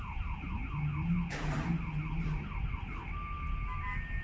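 Car alarm sounding a rapid series of falling tones, about four a second, over a steady low rumble, with a brief sharp noise about one and a half seconds in and steadier tones near the end.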